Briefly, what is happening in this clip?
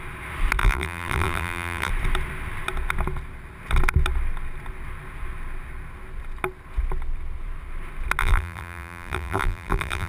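Downhill mountain bike rolling fast over gravel and dirt, with a steady rush of tyre and wind noise.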